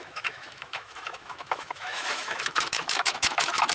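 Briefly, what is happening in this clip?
A hand ratchet with a socket on an extension, clicking rapidly as it turns a bolt.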